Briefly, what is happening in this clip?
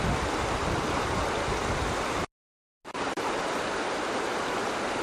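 Shallow river running over a stony bed.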